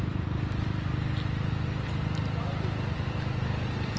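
A small petrol engine running steadily, a low pulsing drone.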